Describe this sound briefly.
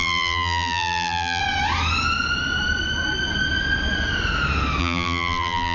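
Emergency vehicle siren sounding a slow wail. Each cycle rises quickly.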